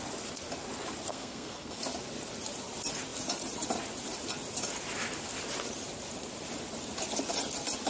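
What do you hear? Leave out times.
Small campfire of damp wood crackling.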